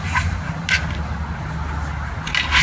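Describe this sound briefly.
A husky biting and gnawing a hard plastic Jolly Egg dog toy.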